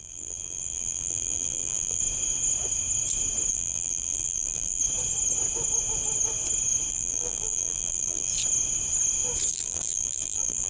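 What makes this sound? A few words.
insects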